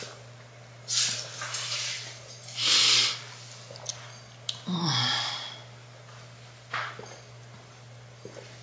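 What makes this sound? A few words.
sigh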